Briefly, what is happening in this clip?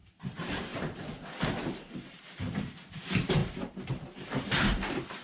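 Sheets of EPS foam insulation board being pulled down from an overhead storage rack: irregular scraping and rubbing of foam against the stored boards and wood, with sharp knocks among it.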